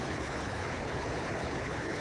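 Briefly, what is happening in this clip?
Ocean surf washing and breaking over rocky shoreline ledges: a continuous churning rush of water. Its character shifts abruptly a few times.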